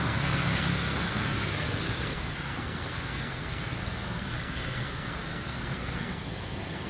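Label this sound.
road traffic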